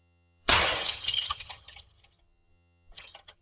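Glass shattering: a sudden loud crash about half a second in, with shards tinkling away over the next second and a half, then a short, quieter scatter of tinkles near the end.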